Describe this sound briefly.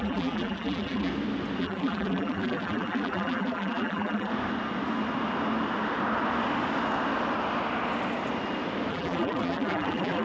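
Boeing 777-300ER's GE90 jet engines running at taxi power as the airliner rolls slowly past, a steady loud jet noise with a thin high whine.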